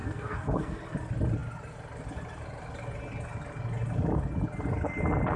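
Steady low engine rumble on a car ferry's vehicle deck, with a few louder bumps, the loudest near the end.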